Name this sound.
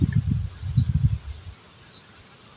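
wind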